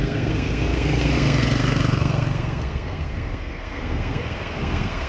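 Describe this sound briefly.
Busy street traffic: motorcycles and other vehicles running.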